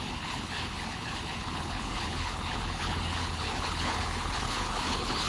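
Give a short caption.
Tata 3118C heavy multi-axle truck's diesel engine running as the truck drives up and passes close by, growing steadily louder.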